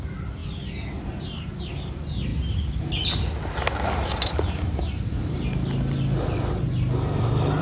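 A small bird chirping nearby, a run of short falling notes repeated several times in the first few seconds. About three seconds in there is a brief rustle, and another softer one later.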